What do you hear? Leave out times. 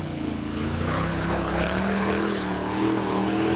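Formula Offroad buggy's engine revving hard under full wheelspin in loose sand, its pitch surging up and falling back again and again. Loose sand sprays from the tyres, and the engine drops off briefly late on before revving up again.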